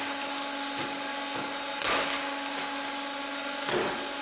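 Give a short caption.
A hydraulic press's steady hum while its ram crushes a metal shell, with four sharp cracks as the shell gives way.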